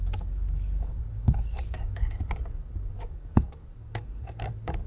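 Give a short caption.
Small irregular metallic clicks and taps of an Allen key and an open-end wrench working loose the pivot bolt and nut of a car accelerator pedal.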